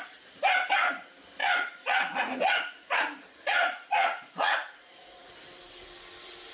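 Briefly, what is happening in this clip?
Small dog barking at a running Roomba robot vacuum, in three bouts of quick, repeated barks. The robot vacuum's steady hum runs underneath between the bouts.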